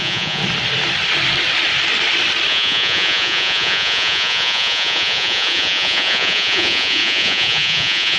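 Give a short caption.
Steady hiss of rain on a wet city street.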